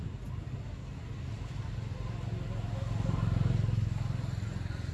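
A motor vehicle's low engine rumble, growing louder to a peak about three and a half seconds in and then easing off as it passes.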